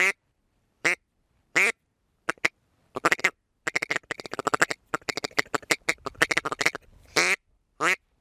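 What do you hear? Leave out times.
Ducks in a flock quacking.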